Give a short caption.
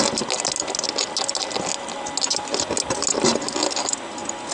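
Heard underwater, a patter of small clicks and taps as crabs crawl over each other.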